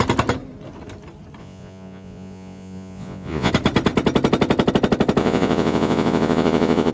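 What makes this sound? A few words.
hydraulic hammer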